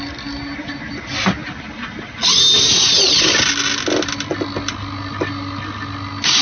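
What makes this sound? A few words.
servo motor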